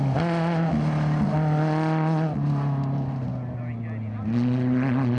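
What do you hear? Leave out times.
Super 1650 off-road race buggy engine running hard at a steady high pitch as the buggy drives past.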